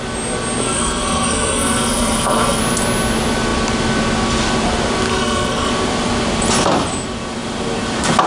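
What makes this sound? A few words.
ultrasonic welder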